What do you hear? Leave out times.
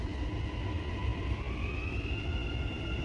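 Dubai Metro carriage running, heard from inside: a steady low rumble.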